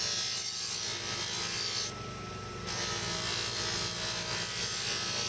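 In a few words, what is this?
buffing wheel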